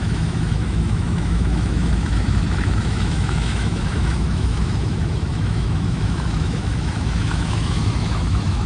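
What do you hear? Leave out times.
A motorboat engine running with a steady low rumble, mixed with water and wind noise on the microphone.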